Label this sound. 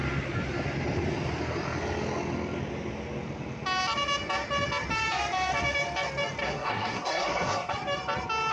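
bus horn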